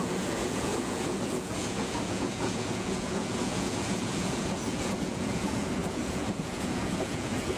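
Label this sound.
passing train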